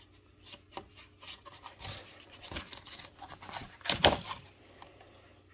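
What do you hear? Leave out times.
Paper hang tag and cardstock card being handled by hand.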